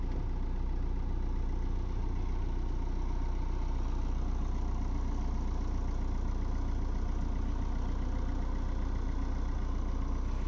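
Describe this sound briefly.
Car engine idling steadily, a constant low hum.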